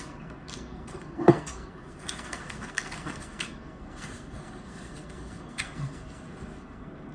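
Close-miked mukbang eating sounds: chewing food with scattered crisp clicks and crackles, and one louder knock about a second in. A brief dead-silent gap cuts in just after the start.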